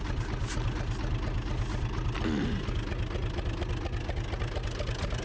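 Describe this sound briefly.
Universal U445 DT tractor's four-cylinder diesel engine running steadily, with an even, fast low knock.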